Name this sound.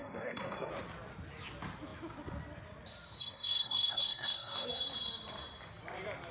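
whistle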